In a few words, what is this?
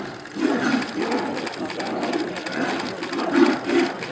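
tiger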